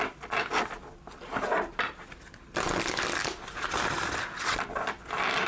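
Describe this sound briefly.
A deck of oracle cards being shuffled by hand, riffled with the halves bent together.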